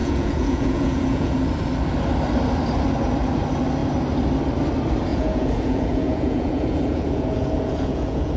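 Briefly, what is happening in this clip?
Electric multiple unit rolling past on the rails and pulling away, its running noise slowly fading.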